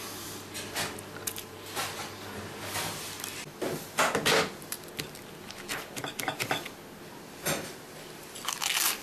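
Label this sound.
chewing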